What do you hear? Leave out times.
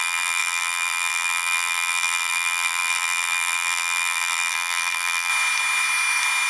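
Metal lathe running with a steady high whine as a number 25 twist drill in the tailstock chuck drills the spinning spacer stock, boring the tap hole for a 10-24 thread.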